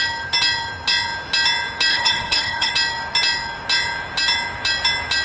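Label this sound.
crossing bell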